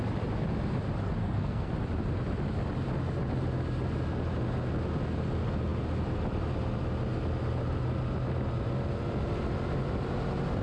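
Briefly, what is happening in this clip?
Motorcycle engine running under way over a steady rush of wind.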